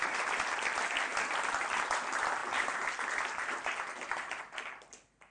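Audience applauding at the end of a talk, the clapping dying away about four and a half seconds in.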